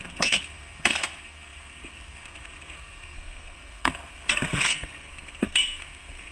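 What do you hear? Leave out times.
Swords striking each other and wooden shields in a sword-and-shield bout.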